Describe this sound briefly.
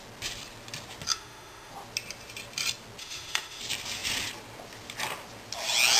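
Light handling taps.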